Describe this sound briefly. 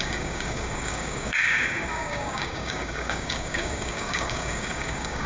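Small clicks and taps of a wire being fitted by hand to a terminal on a plastic switch board.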